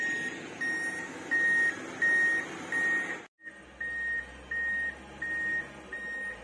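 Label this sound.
reversing alarm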